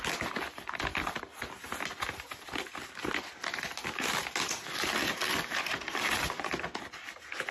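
A mailer envelope being opened and handled by hand: irregular crinkling and rustling of the packaging, busiest about halfway through.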